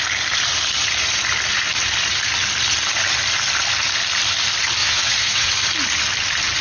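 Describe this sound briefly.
Pomfret steaks sizzling steadily as they fry in plenty of hot oil in a pan, with occasional sharp pops and clicks while a wooden spatula turns them.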